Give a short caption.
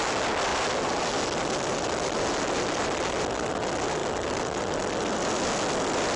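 Steady, loud rush of wind blowing over the microphone of a phone carried on a motorcycle moving at road speed, mixed with the motorcycle's engine and tyre noise.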